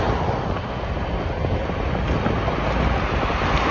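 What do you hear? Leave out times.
Wind buffeting the microphone while riding along a street: a steady rushing noise with a dense low rumble.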